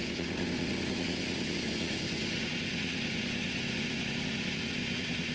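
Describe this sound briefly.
2004 Yamaha YZF-R6's inline-four engine idling steadily, the bike standing still.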